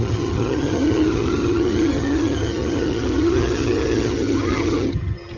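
Radio-controlled model truck's electric motor and gearbox whining over gravel-and-mud crunching, the pitch rising and falling as the throttle changes. About four and a half seconds in comes a thump, and the sound drops to a quieter steady hum.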